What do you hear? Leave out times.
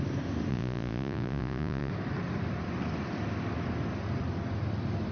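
Airbus A320-216's CFM56 jet engines climbing out after takeoff, heard at a distance as a low, steady rumble.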